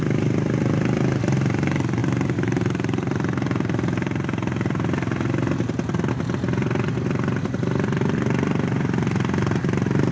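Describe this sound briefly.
Four-wheeler ATV engine running steadily at an even pitch as the quad wades through muddy water.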